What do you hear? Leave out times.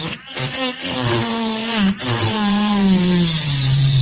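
Pen-style electric rotary tool grinding into cured epoxy resin. Its motor whine slides down in pitch and back up over and over, with a few short breaks.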